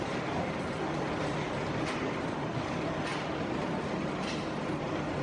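Intamin inverted roller coaster train rolling along its steel track, a loud steady rumble of the wheels with light clacks every second or so from about two seconds in.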